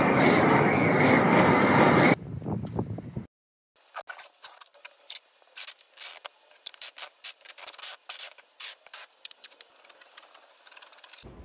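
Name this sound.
tape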